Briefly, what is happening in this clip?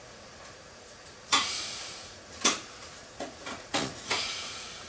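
A handful of sharp clicks and knocks, spread out with short gaps, as hand tools work against a Chevy Trailblazer's plastic headlight housing and its retaining tabs.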